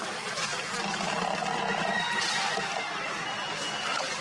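An insect buzzing, strongest between about one and three seconds in, with a few sharp clicks.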